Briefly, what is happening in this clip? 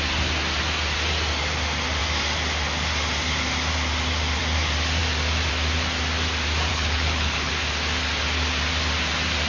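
Air bike being pedalled hard, its fan flywheel giving a steady rush of air with a constant low hum.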